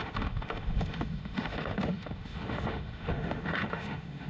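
Irregular small knocks and clicks as a crab trap with a crab in it is hauled up and handled, with a louder knock a little under four seconds in.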